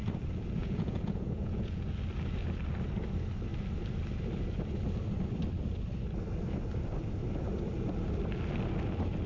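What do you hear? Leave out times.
Wind rumbling on the microphone while riding a gravel bike at speed: a loud, steady rumble.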